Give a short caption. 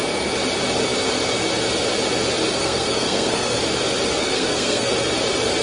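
High-velocity pet dryer blower switching on and running with a steady noise of rushing air.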